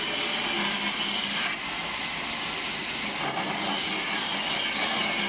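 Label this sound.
band saw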